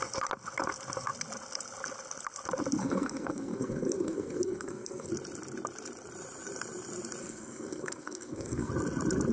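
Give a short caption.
Underwater sound picked up by a diver's camera housing: a steady hiss with a few bursts of scuba exhaust bubbles.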